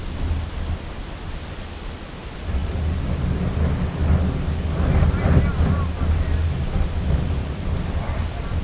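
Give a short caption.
Wind rumbling on a helmet camera microphone, with a dirt bike engine faintly in the background.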